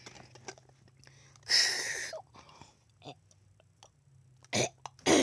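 A person's voice making non-speech noises: a breathy hiss about two seconds in, then a short burst and a groan that falls in pitch near the end, over a faint low steady hum.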